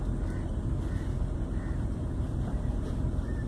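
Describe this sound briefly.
Houseboat's engine running steadily as the boat cruises, a constant low hum.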